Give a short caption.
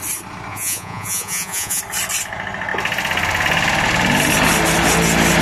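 Small walk-behind double-drum asphalt roller with its engine running steadily.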